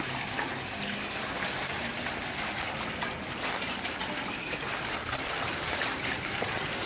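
Water trickling and splashing onto a water wheel, a steady rush of falling water with a louder burst of hiss about six and a half seconds in.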